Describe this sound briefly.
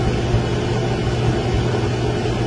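American gas clothes dryer running with its front panels removed.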